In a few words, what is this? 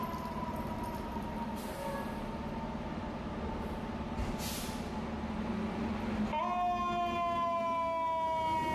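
siren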